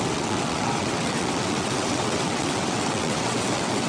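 Floodwater rushing steadily over a tank's stone overflow weir, a continuous even roar of falling water.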